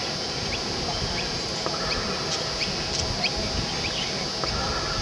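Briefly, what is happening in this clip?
Birds chirping: many short, quick calls scattered over a steady high-pitched hiss.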